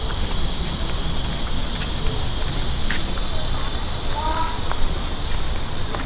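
Insects shrilling in a steady high-pitched drone that cuts off suddenly near the end, over low rumbling background noise.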